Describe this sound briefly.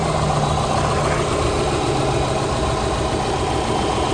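Subaru EJ253 2.5-litre flat-four engine idling steadily, a remanufactured engine just installed and being run in.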